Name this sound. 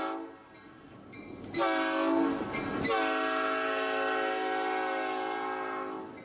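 train horn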